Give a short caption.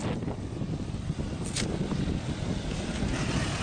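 A flatbed truck approaching over the road crossing.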